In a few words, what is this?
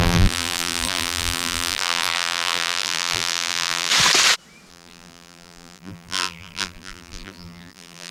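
thunderstorm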